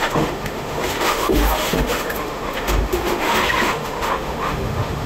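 A dog panting, with a few small scuffs and knocks.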